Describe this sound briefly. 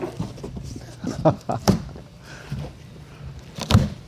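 A large cardboard box being cut open.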